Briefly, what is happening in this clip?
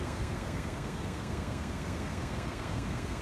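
A river in flood after bursting its banks, its fast muddy water rushing as one steady, unbroken torrent.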